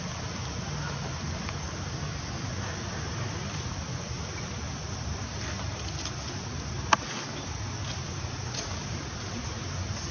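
Steady high-pitched trill of insects, with a low rumble underneath and a single sharp click about seven seconds in.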